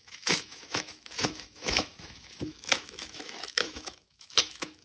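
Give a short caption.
Clear plastic shrink wrap being torn and peeled off a boxed CD album, crinkling and crackling in quick, irregular snaps.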